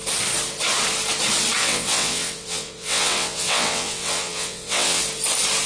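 Soft grass broom swishing across a hard floor in quick, uneven strokes, over a faint steady hum.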